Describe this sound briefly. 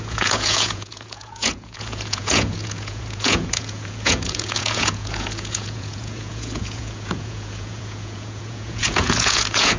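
Hands kneading and stretching a thick slime, giving runs of sticky crackles and clicks.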